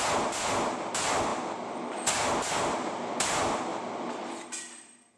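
Semi-automatic pistol shots fired one after another, roughly a second apart, each echoing in an indoor range. This is the string of a body armor drill, two shots to the chest and one to the head, repeated. The last shot comes about four and a half seconds in, followed by a small clank.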